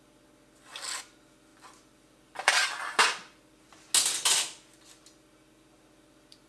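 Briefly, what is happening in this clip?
Metal tools and an aluminium sheet being handled on a metal workbench: a scrape.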